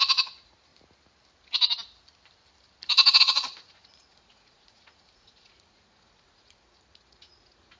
Soundscapes > Nature
Two twins sheepskies
twins, sad, sheep, blues, two